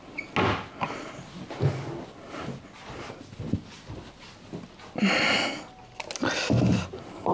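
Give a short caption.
Kitchen handling sounds: scattered knocks and clatter of things being picked up and set down.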